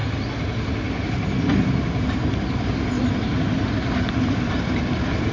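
Diesel train engine running steadily: a low rumble with a steady hum.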